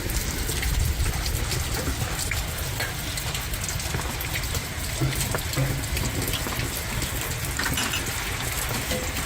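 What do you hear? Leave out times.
Open wood fire crackling under a soot-blackened kettle: scattered sharp pops over a steady hiss.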